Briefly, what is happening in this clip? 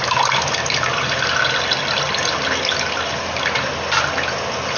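Spiced tomato stock boiling in a large pot with raw rice just added.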